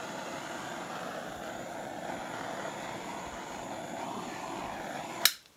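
Handheld hot-air blower running steadily over freshly poured white acrylic paint, used to bring up and pop air bubbles, then switched off with a click near the end.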